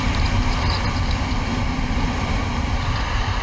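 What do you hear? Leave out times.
Wind noise on the microphone of a paraglider in flight: a steady low rumble of rushing air over a Nervures Rafale wing.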